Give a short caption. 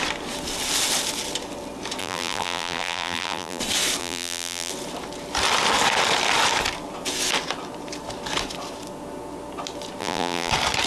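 Foil freeze-dryer bag crinkling and rustling as it is opened and filled with freeze-dried shredded hash browns from a metal tray.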